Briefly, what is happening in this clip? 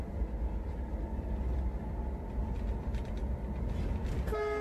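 WDG-3A diesel locomotive's air horn sounding from inside the cab while the train runs.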